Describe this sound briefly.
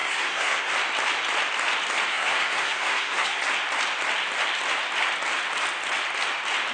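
Senators applauding together in a standing ovation: dense, steady clapping with no break.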